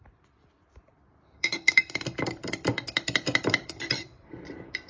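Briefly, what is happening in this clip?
Liquid pouring into a glass jar, its pitch rising as it fills. A few knocks and clinks follow.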